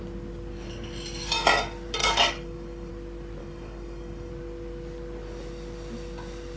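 Glass dishes clinking as they are set down and moved, two short bursts of clinks about one and a half seconds in, half a second apart, over a faint steady hum.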